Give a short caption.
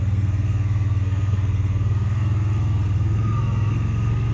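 Engine of a small off-road vehicle running steadily at low speed, with an even low drone.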